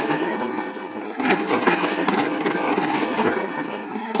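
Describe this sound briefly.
Aerial fireworks bursting in rapid succession, bangs and crackles running together into a loud, continuous din.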